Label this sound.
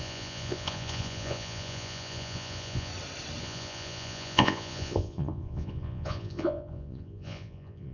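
water tap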